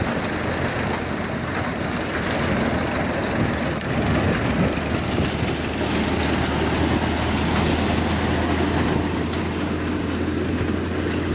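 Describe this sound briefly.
Tractor-driven multi-crop thresher running steadily while threshing mung bean plants. A loud, even mechanical din with a dense hiss of crop and seed passing through the machine sits over a steady low engine hum.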